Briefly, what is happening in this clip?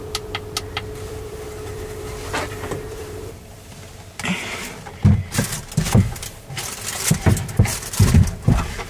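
Camping gear being handled in a small wooden room: irregular knocks, clicks and rustling as things are picked up and set down on a wooden table.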